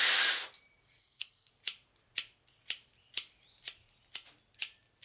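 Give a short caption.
Hard breaths blown through a wet disposable lighter's wheel and flint to drive the water out: three long blows. Between them.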